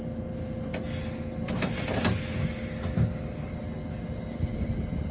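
Hakodate city tram running along the street, heard from on board: a steady hum over a low rumble, with a few knocks and rattles from the car, the loudest cluster about one and a half seconds in.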